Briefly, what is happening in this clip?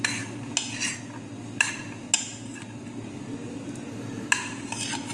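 Metal spoon clinking and scraping against a glass serving plate as minced meat is spooned onto rice.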